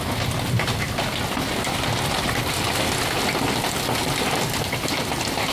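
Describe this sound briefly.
Heavy rain pelting down on paving and puddles: a steady dense hiss dotted with many sharp hits of individual drops.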